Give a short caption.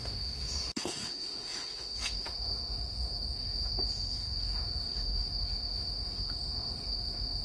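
Insects trilling steadily outdoors in one high, unbroken tone.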